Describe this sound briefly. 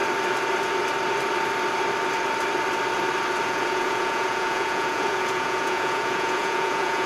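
Farm tractor running at road speed, heard from inside its cab: steady engine and drivetrain noise with a constant whine held at one pitch.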